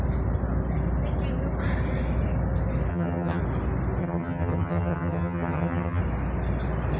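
Steady low rumble of a vehicle engine running, with no distinct events.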